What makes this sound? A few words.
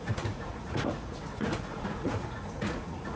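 footsteps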